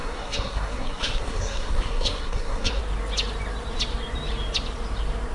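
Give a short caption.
Spring garden ambience: bees buzzing, with small bird chirps and a low rumble underneath.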